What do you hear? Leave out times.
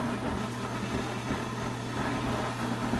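Plush-toy stuffing machine running, its blower motor giving a loud steady hum as fluff is blown into a stuffed animal.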